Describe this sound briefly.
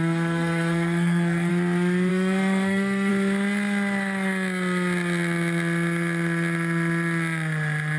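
RC model airplane's nose-mounted motor and propeller running steadily in flight, heard from on board.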